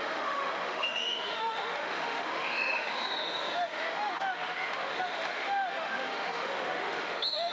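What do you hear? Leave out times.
Crowd chatter in a gymnasium: many overlapping voices with no single speaker standing out, and short high-pitched tones now and then.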